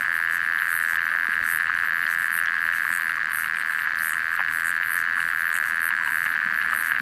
Rubikiai lake, Lithuania, underwater listening
Hydrophone recording in Rubikiai lake.